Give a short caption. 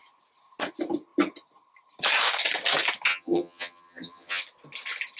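Trading cards being handled: a string of short papery rustles, slides and light taps as cards are shuffled through and laid on a wooden table.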